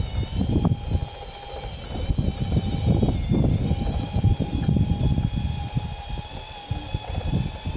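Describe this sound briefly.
Radio-controlled scale bulldozer's electric drive motors and gearboxes whining as it tracks along and pushes dirt, the pitch wavering as it speeds up and slows.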